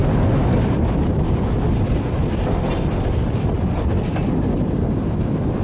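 Tatra tram running along the track: a steady rumble of wheels on rails, with a few sharp clacks as the wheels pass over rail joints.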